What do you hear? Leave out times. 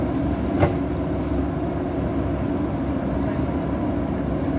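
JCB backhoe loader's diesel engine running steadily under load as the backhoe digs landslide dirt, with a few sharp knocks of the bucket against rock.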